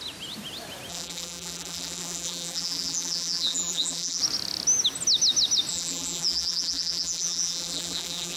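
Small songbirds chirping and singing quick trills over a steady background hiss, busiest in the middle and thinning out near the end.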